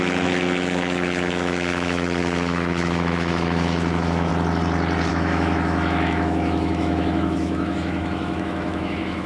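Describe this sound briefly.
Light STOL taildragger's piston engine and propeller going to full power for a takeoff run.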